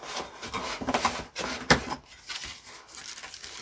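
Packaging crinkling and rustling as a plate is unwrapped by hand, with a sharp tap about two seconds in.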